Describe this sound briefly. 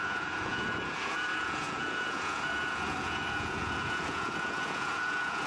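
Heavy road construction machine's engine running steadily, with a high-pitched reversing alarm beeping over it.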